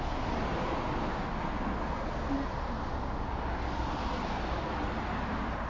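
Steady rushing noise of wind buffeting the microphone, mixed with the rush of road traffic.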